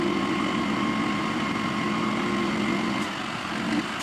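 Dump truck's diesel engine running steadily with a held whine while the bed is raised to tip out its load of gravel; the whine drops away a little after three seconds.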